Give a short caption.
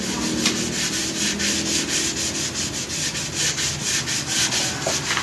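Hand rubbing-down of a Vespa PTS 100's painted steel front mudguard, heard as a fast run of short back-and-forth scrubbing strokes.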